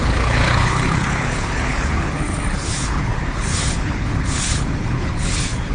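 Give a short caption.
Busy street traffic: a steady rumble of passing cars and motorbikes.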